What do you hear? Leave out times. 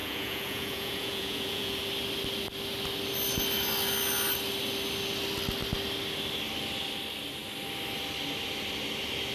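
Sliding table saw running steadily with a hum, cutting small cocobolo blanks to length.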